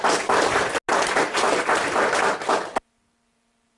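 Audience applauding, many hands clapping, with a brief break about a second in. The applause cuts off abruptly about three seconds in, leaving a faint steady low hum.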